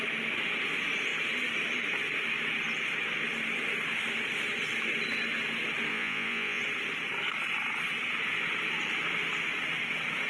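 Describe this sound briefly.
Steady high-pitched drone of insects in a forest, even throughout.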